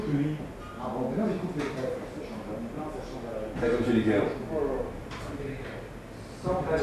Lyon, Rue Hippolyte Flandrin, Aux Armes de Savoie, minidisc recording from 1999.